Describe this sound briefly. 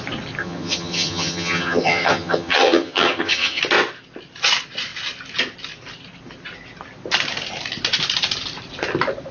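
Kittens scampering and tussling on the floor mat.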